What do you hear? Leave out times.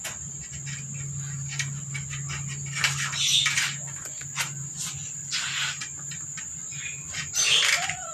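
Several cats eating from a foil tray: frequent small clicks and smacks of chewing and feeding.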